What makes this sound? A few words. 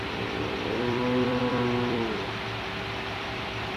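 groan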